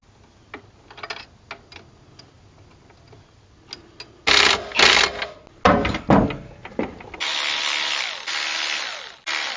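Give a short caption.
Clicks and taps of hand wrenches on metal bolts.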